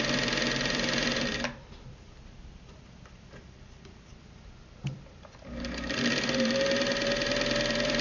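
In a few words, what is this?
sewing machine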